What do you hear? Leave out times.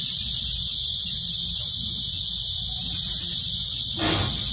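Insect chorus outdoors.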